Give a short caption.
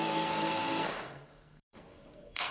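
Dyson Cyclone V10 cordless stick vacuum's motor running in three separate bursts, each starting and stopping abruptly, each louder than the last and with its own steady whine, as it is switched through its power modes.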